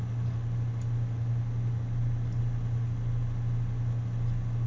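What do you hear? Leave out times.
Steady low hum with a faint hiss of background noise, and a few faint, sparse clicks.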